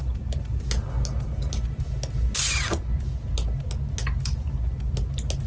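Scattered light clicks and taps from handling things on a tabletop game, with a brief swish about two seconds in, over a faint steady low hum.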